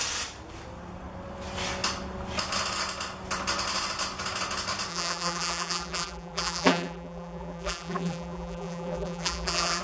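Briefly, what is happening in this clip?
Electric arc welding on steel tubing.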